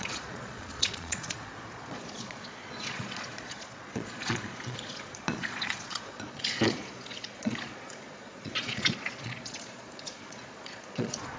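Silicone spatula gently folding raw oysters, radish and red pepper seasoning in a glass mixing bowl: soft, wet squelching with irregular light clicks and taps.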